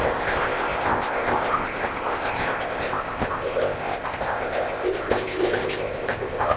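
Freight train tank cars rolling past at close range: steel wheels running on the rail with a steady rush of noise and a clickety-clack of wheels over rail joints.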